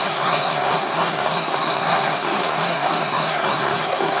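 A 775 DC motor spinning a 3D-printed dual impeller pump submerged in water: a loud steady whir with water churning, its pitch wavering up and down two or three times a second.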